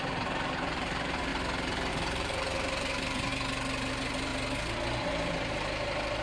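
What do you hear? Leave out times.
Forklift engine running steadily while carrying a raised cement weigh hopper.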